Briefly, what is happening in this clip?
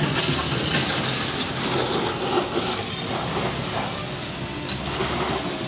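A steel shovel scraping and digging into a truck bed load of gravel.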